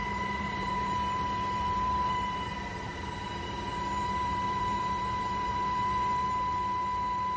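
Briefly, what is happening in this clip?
Navy helicopter heard from inside its cabin while lifting off a ship and climbing: a steady loud drone of rotor and engines with a constant high whine over a low rumble.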